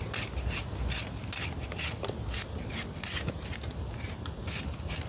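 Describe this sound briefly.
Knife cutting up fresh seasoning vegetables.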